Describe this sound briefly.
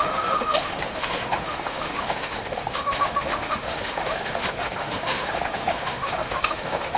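A flock of caged laying hens clucking and calling in a continuous chorus, with a few sharp clicks and knocks.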